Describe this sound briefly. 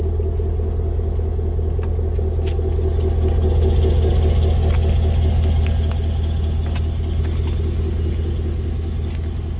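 Jaguar F-Pace SVR's supercharged 5.0-litre V8 idling with a steady low exhaust rumble.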